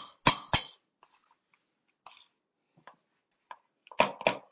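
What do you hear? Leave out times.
Irregular sharp knocks and ringing clinks of hard tools and flooring pieces being handled on a bathroom floor.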